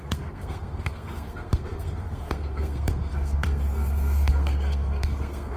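A football bouncing and being knocked about in play: a sharp tap roughly every two-thirds of a second, over a steady low rumble.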